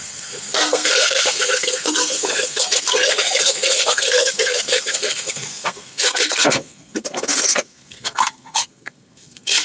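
Chopped garlic and chili sizzling in hot oil in a wok while a metal spatula stirs and scrapes it, giving a dense crackle for several seconds. The sizzle dies away about two-thirds of the way through, leaving a few separate scrapes and knocks of the spatula on the wok.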